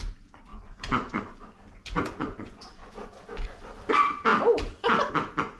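A dog giving a series of short whines and yips, louder and closer together over the last two seconds.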